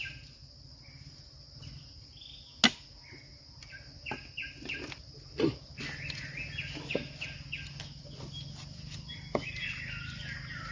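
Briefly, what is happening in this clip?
Outdoor forest ambience: a steady high insect drone under bouts of repeated bird chirps.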